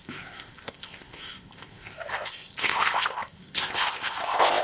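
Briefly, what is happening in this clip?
Shallow creek water splashing and sloshing as a person wades and works their hands in it, in irregular bursts.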